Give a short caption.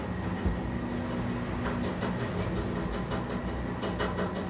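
Sani-Tech 20 HP auger compactor running, its motor and turning auger making a steady mechanical noise while cardboard crackles and snaps as it is crushed.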